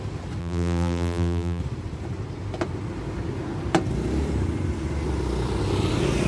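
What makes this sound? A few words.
vehicle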